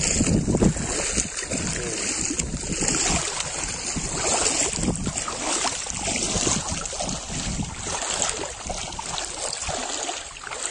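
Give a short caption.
Water splashing and sloshing as a person wades through a shallow pond, with wind rumbling on the microphone.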